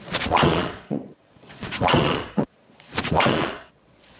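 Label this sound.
golf driver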